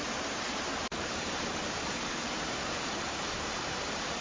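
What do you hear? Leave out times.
Loud, steady rushing noise of water, even and unbroken.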